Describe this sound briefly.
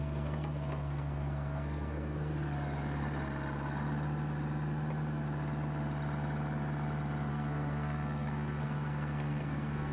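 Diesel engine of a compact earthmoving machine running steadily at a constant speed.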